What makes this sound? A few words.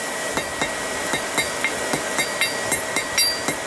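hammer on anvil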